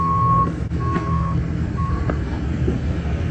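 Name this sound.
backup alarm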